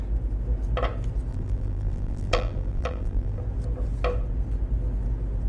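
Light handling noise from weaving ribbon through a dream-catcher hoop: four short clicks or taps spread a second or so apart, over a steady low hum.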